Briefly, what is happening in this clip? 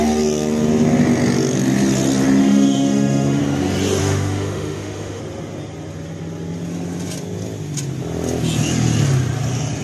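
Road traffic passing.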